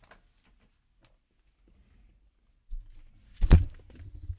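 Handling noise from things being moved about in front of the microphone: mostly quiet at first, then low rumbling and bumping from about three seconds in, with one sharp thud a little later, the loudest sound, followed by a few smaller knocks.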